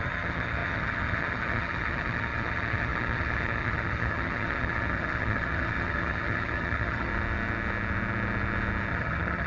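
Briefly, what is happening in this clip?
Quicksilver Sport 2S ultralight's engine and pusher propeller running steadily in cruise flight, a constant loud drone.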